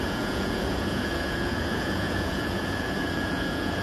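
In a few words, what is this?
metro train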